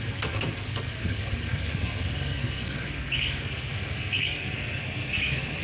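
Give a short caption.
DIY dual-boiler espresso machine running with a steady low hum.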